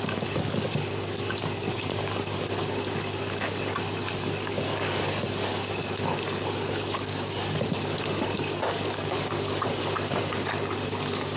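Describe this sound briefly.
Shetland sheepdog dam licking and chewing at her newborn puppy's birth membranes: faint, scattered wet clicks and smacks over a steady low hum.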